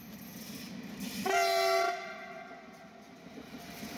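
Electric multiple-unit passenger train sounding its horn once, a short, loud blast of about half a second, over the steady rumble of the approaching and passing train.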